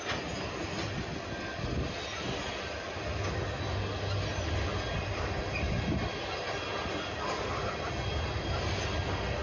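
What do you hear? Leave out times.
Freight train cars rolling past on the rails, with a steady rumble of wheels, scattered clanks, and some wheel squeal.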